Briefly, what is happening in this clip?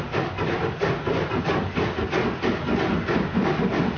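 Double-headed steam passenger train, LSWR O2 tank engine W24 leading and T9 4-4-0 No. 30120 behind, approaching and passing with rapid regular exhaust beats that grow steadily louder.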